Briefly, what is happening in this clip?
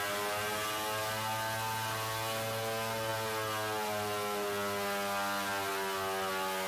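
Sport motorcycle engine held at high revs during a stationary rear-tyre burnout, running steadily with small dips in pitch.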